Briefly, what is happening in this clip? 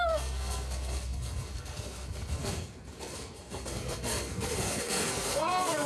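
A woman's voice talking and laughing in short spells, over a steady low rumble of wind on the microphone.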